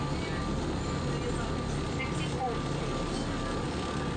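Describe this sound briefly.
Interior of a Neoplan USA AN459 articulated diesel transit bus under way: the engine and drivetrain run with a steady low hum, and a faint steady high tone runs above it.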